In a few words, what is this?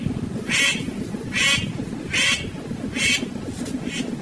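bird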